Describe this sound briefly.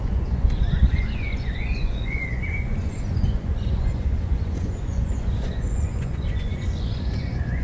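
Outdoor background: birds chirping now and then over a steady low rumble.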